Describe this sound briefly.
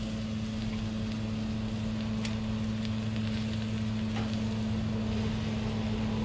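A steady low hum runs under the faint sizzle of lamb pieces on a hot grill and volcanic stone. Metal tongs click against the grill now and then.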